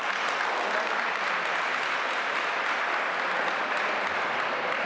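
Applause from a small crowd in a sports hall: many hands clapping steadily.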